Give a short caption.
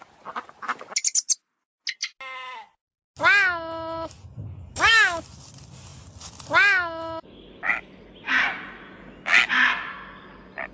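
A run of different animal calls, one after another.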